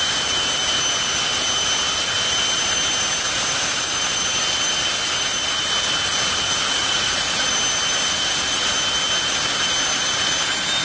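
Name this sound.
jet engine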